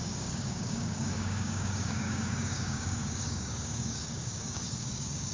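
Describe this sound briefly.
Steady high-pitched chorus of crickets chirping, over a low steady rumble.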